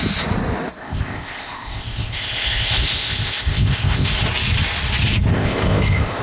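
Oxy-fuel cutting torch hissing as it cuts through steel pipe, in two stretches with a short lull between, the hiss stopping about five seconds in. A low rumble runs underneath, and a couple of light clicks come near the end.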